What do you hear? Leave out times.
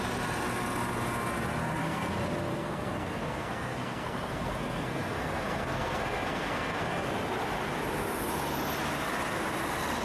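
Mercedes-Benz SLS AMG's V8 running at low revs as the car moves slowly in traffic, mixed into loud, steady city traffic noise.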